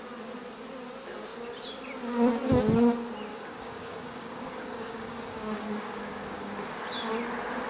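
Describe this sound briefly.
A honey bee swarm buzzing in a steady, dense hum. Louder, wavering buzzes come and go a few times.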